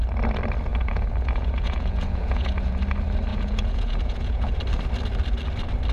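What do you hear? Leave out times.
Open-top convertible driving along: steady wind rush over the microphone with tyre and engine noise beneath, and short gusts of wind buffeting here and there.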